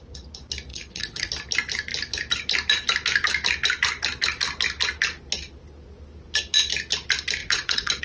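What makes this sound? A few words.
utensil in bowl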